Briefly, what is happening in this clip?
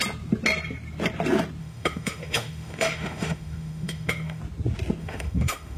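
A steel tire iron and wheels being handled: a string of irregular sharp metallic clinks and knocks.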